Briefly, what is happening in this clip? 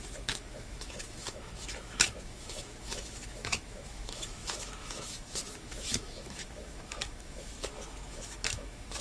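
A stack of 2019 Legacy football trading cards being flipped through by hand: faint, irregular clicks and slides of card against card.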